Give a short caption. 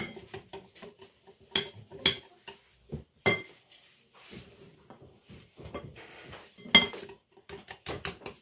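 Stainless steel balloon whisk clinking and scraping against a glass mixing bowl while beating melted butter into a batter, in irregular runs of sharp taps.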